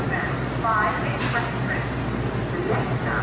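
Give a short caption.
R142-series New York City subway express train running into the station alongside the platform and slowing to a stop, with continuous wheel and motor noise and a steady low hum.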